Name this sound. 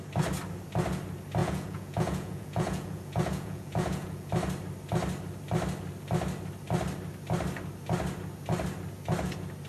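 stamping press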